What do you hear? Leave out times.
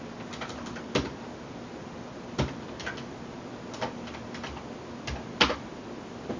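Irregular light clicks and taps, about a dozen of them.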